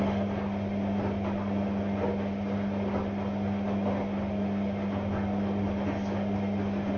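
AEG Lavamat front-loading washing machine running mid-programme: a steady deep hum with a rushing noise over it.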